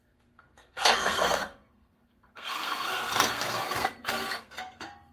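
Drill-driven Dicfeos double-head metal nibbler run in a short burst about a second in, then again for nearly two seconds, trailing off in a few brief stutters. Its punch head is stuck, jammed in the 18-gauge copper sheet.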